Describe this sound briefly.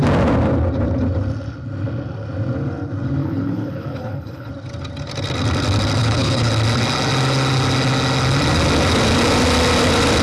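Demolition derby car's V8 engine (a 1992 Cadillac Brougham hearse) running loud through short open exhaust stacks.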